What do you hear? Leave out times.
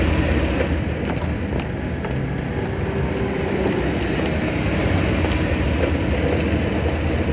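Steady low rumble of distant road traffic, with a few faint ticks over it.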